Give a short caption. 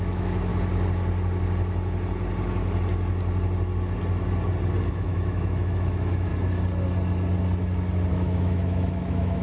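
Diesel locomotive of a VRE commuter train running with a steady, deep drone as the train moves slowly past.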